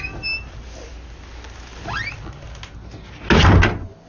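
A wooden interior door bangs loudly near the end, a short cluster of thuds, after a faint rising squeak about two seconds in.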